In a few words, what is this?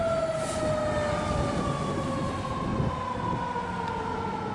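siren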